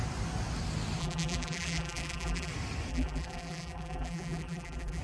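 Steady low rumble of city traffic, with no distinct events standing out.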